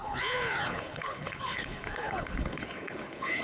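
High-pitched voices shouting and calling out across an outdoor soccer field during play: several long calls, with a quick run of short sharp clicks about a second in, over a steady low outdoor rumble.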